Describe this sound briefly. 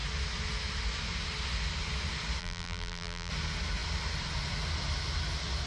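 Airbus A340's jet engines running at taxi power: a steady rushing hiss over a low rumble.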